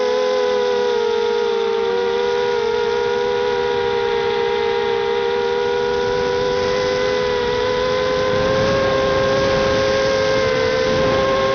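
FPV multirotor drone's electric motors and propellers whining steadily in flight, several close pitches weaving against each other. A rushing noise grows about eight and a half seconds in.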